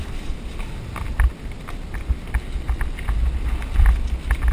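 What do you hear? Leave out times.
Mountain bike ridden along a dirt singletrack, heard from an onboard camera: wind buffeting the microphone as a gusty low rumble, with the bike clattering and clicking over bumps and roots in the trail.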